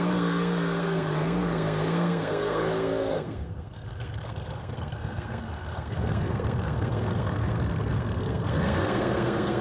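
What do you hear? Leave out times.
Drag racing cars' engines at high revs.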